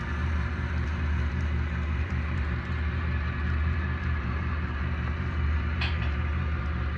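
HO-scale model ore train running along the track: a steady low hum with a fast regular pulsing, and one small click about six seconds in.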